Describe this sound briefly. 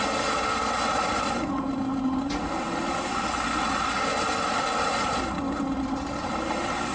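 Eureka PowerSpeed vacuum cleaner running with a surging sound.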